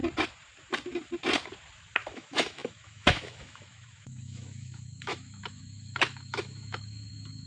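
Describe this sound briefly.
An egrek, a long-poled oil palm harvesting sickle, cuts and knocks among palm fronds in a string of sharp cracks and snaps with rustling between them.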